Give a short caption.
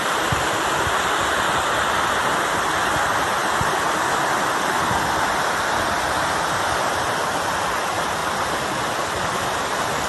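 Small forest creek cascading over rocks.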